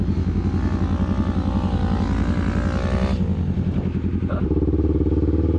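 Sport quad's engine running under the rider, its pitch wavering at moderate throttle. About three quarters of the way through it steps up to a higher, steadier note as the quad accelerates.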